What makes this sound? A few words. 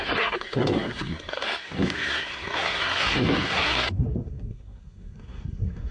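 paramotor engine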